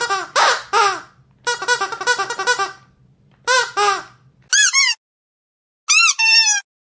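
Dog squeaky toy squeaking in quick runs of short squeaks, with silent gaps between the runs. In the second half it gives single and paired squeaks that rise and fall in pitch; these are the loudest.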